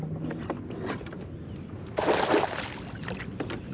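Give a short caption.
Hooked bluefish thrashing and splashing at the water's surface right beside a kayak.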